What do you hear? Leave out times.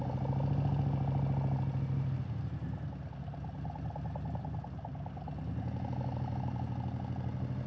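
Harley-Davidson Road Glide's V-twin engine running at low speed as the bike rolls slowly along.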